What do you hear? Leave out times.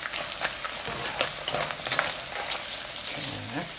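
Dried chili pepper fritters (gochu bugak) frying in shallow oil in a wok: a steady sizzle with frequent small crackles, as the nearly done fritters are scooped out with a mesh skimmer.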